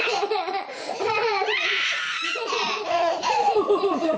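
A baby laughing over and over in short, high pulses, with a higher squeal about two seconds in.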